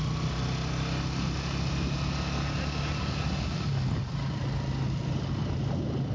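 Small motorcycle engine running steadily at cruising speed while riding, with wind and road noise over the microphone.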